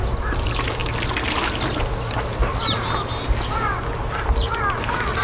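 Water poured from a plastic bottle splashing and trickling onto a cellular EVA car floor mat, faintly, with a few bird chirps in the background.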